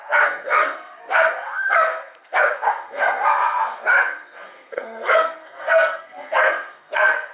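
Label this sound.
dog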